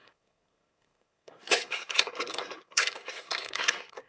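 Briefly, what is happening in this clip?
Small steel bolts, washers and a steel bracket clinking and tapping as they are handled and fitted against a thick plastic skid plate, in quick irregular clicks.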